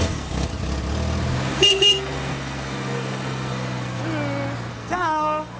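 A camper van's engine just started and running, settling into a steady idle, with two short horn toots about one and a half seconds in. Voices call out near the end.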